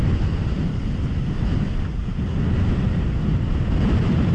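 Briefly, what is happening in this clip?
Wind buffeting the microphone over water rushing and slapping along a Bic Bamba raceboard's hull as it sails fast across choppy water. It is a loud, steady rush that swells and eases in surges.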